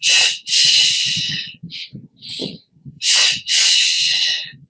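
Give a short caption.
A woman's audible yoga kriya breathing: a short sharp breath followed at once by a longer one.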